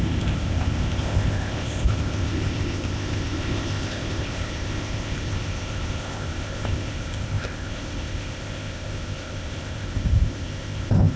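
Nissan Frontier pickup's V6 engine running at low speed as the truck manoeuvres slowly, backing toward a camper trailer, with a single sharp clunk near the end.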